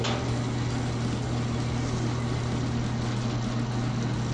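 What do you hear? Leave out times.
Model 945 wire stripping machine running with a steady motor hum and mechanical clatter.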